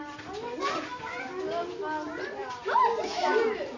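Many children's voices chattering and calling out at once, overlapping and unintelligible. A louder shout comes about three seconds in.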